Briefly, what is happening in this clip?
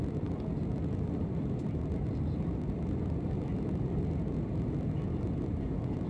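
Airliner cabin noise in flight: a steady low rumble of the engines and the air rushing past the fuselage, heard from inside the cabin.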